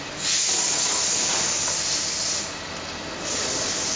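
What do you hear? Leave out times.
Steady mechanical hum of running workshop machinery, with three loud bursts of hiss.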